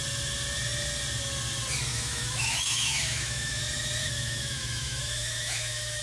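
Multirotor drone motors and propellers whining in a hover, several pitches wavering together over a low hum, swelling briefly about two and a half seconds in and again near the end.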